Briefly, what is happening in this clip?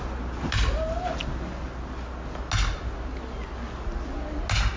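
Sledgehammer striking a steel splitting wedge set in a log, driving it in to split the wood.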